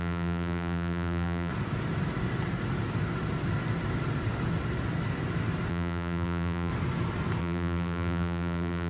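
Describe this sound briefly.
Steady city street ambience: a constant low hum of distant traffic.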